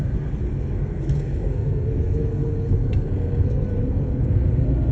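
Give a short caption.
A car driving through city streets, heard from inside the cabin: a steady low engine and road rumble.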